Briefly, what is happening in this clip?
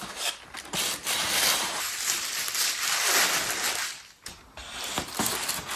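Paper rustling and crinkling as kraft-paper gift bags stuffed with tissue paper are handled and set down, with a few light knocks.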